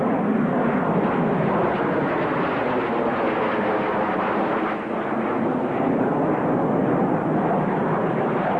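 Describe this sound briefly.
An F-111E jet with its twin TF30 turbofans flying over on its departure from the runway: a loud, steady jet noise whose tone sweeps slowly as the aircraft passes.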